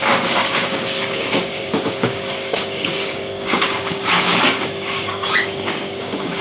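Paper and a notebook cover rustling as a diary is handled, turned over and written in with a pencil: a series of short rustles and scrapes, the loudest about two thirds of the way through, over a faint steady hum.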